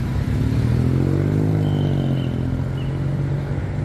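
A motor vehicle engine running close by in street traffic. Its note rises and then falls over a couple of seconds and is loudest about a second or two in.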